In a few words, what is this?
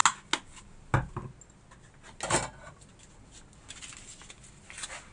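kitchen utensils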